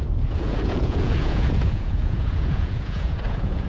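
Wind buffeting the microphone of a skier's action camera during a downhill run, with the skis hissing over the snow.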